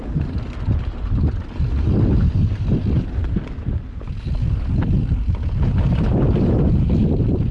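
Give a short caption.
Mountain bike riding downhill on a dirt trail: tyres rolling and rattling over the dirt, with wind buffeting the microphone.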